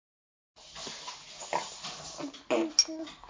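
An eight-month-old baby making short babbling vocal sounds, starting about half a second in, with a sharp click about two and a half seconds in.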